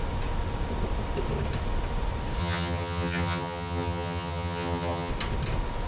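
Scattered light clicks and taps from hands handling a resin printer's metal FEP vat frame and its film, over a steady low background hum.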